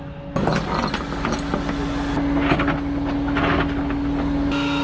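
A rollback tow truck runs with a steady hum while steel tie-down chain clanks and rattles, with a few sharp metal knocks, as the chain is hooked to the underside of a car on the steel deck.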